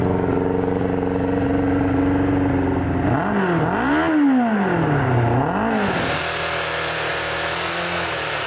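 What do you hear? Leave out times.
Suzuki GSX600F Katana inline-four engine idling steadily.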